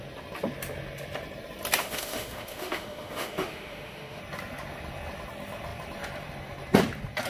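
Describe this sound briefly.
A garage being torn down: irregular cracks and crashes of the structure breaking apart.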